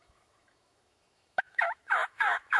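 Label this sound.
turkey call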